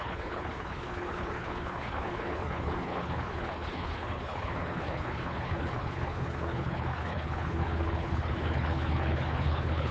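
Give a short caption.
A steady broad rumble of an approaching Coaster commuter train.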